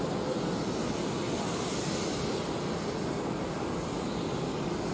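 Boeing 747-8F freighter's four GEnx turbofans climbing away after takeoff: a steady, low jet rumble.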